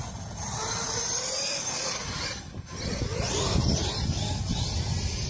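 Brushless electric motor and drivetrain of a KM X2 RC truck running on 8S, whining up and down in pitch as the throttle is worked, over a low rumble. The sound drops briefly about two and a half seconds in.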